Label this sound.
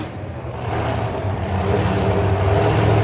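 race car engine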